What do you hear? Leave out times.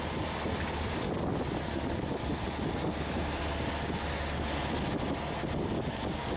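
A car driving slowly up a narrow asphalt lane, with wind buffeting the microphone over a steady low engine and tyre rumble.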